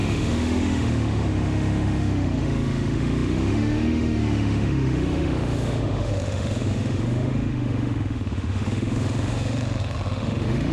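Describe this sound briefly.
Suzuki KingQuad 700 ATV's single-cylinder engine running under throttle while riding, its pitch rising and falling again and again as the throttle is opened and eased off.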